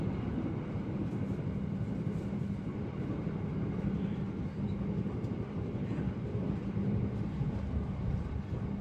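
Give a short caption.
Argo Wilis passenger train running at speed, heard from inside the coach: a steady rumble and rush of wheels on rail.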